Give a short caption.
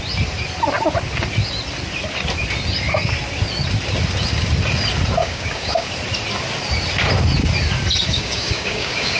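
Backyard chickens clucking softly as they feed at a trough, with many short, high chirps throughout and a few sharp knocks from pecking.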